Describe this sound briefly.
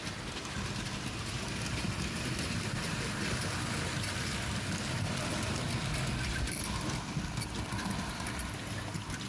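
OO gauge model train running on the track: a Bachmann GNR Atlantic locomotive pulling Hornby four-wheeled GNR coaches, with a low motor hum and a rapid, uneven clicking of the wheels on the rails.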